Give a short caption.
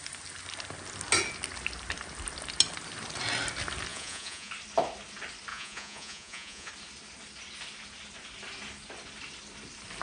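Breaded chicken drumsticks deep-frying in a wok of hot oil: a dense crackling sizzle, with occasional sharp knocks of a metal slotted skimmer stirring them.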